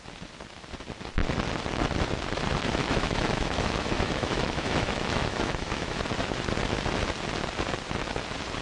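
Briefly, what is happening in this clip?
Run-out crackle of a 16mm film soundtrack.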